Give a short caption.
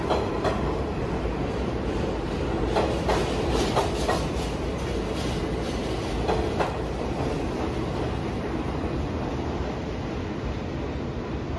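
New York City subway train running through the station: a loud, steady rumble of wheels and motors.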